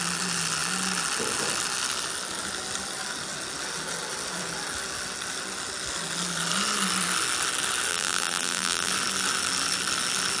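Electric tattoo machine running with a steady mechanical whir, dipping in level for a few seconds midway.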